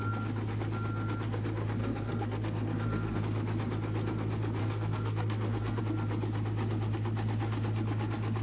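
Small mobile jaw crusher and its belt conveyor running: a steady deep machine hum under a dense rattle of crushed gravel. A short high beep repeats about once a second, weaker in the middle and stronger again near the end.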